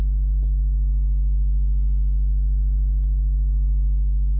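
Steady low electrical hum with a stack of even overtones, the mains hum in the recording, with a couple of faint clicks.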